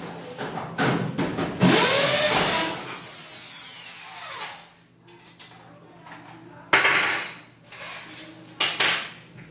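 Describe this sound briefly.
Knocks, bangs and clatter from handling and fitting the parts of a steel modular kitchen cabinet.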